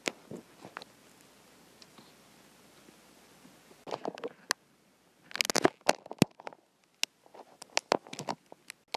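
Small plastic Littlest Pet Shop toy figures being handled and set in place: scattered sharp clicks, taps and rustles, a few at first and many from about four seconds in.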